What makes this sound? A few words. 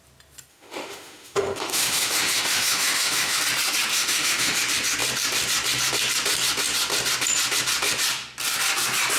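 sanding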